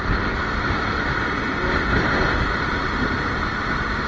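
Kawasaki Ninja 300's parallel-twin engine running steadily at cruising speed, about 80 km/h, mixed with a steady rush of wind noise on the bike-mounted camera's microphone.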